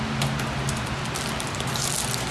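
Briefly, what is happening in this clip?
Light tapping on a laptop keyboard.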